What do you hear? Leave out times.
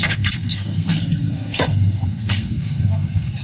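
Metal clinks and light rattles of hands and tools handling the timing gears of an Isuzu 4BE1 diesel engine as a gear is taken off to reset the timing marks, over a steady low hum.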